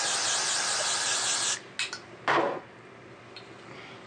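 An aerosol hairspray can gives one long, steady hiss lasting about two seconds, sprayed close to the hair, then stops abruptly. A couple of short knocks or handling sounds follow about half a second apart.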